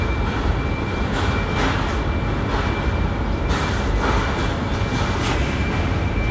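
Steady mechanical hum and hiss with a thin, steady high-pitched whine that stops near the end.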